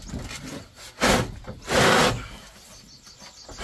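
Corrugated roofing sheets scraping over wooden roof beams as they are shoved into place by hand. There are two short scrapes, about a second in and two seconds in.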